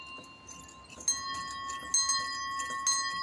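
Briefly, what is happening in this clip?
Small swinging bells in a wooden bell frame ringing, their clappers striking rapidly and evenly.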